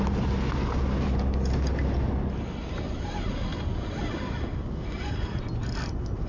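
A boat engine's steady low hum for the first two and a half seconds, stopping suddenly. Then a softer, even outdoor noise with a few faint ticks.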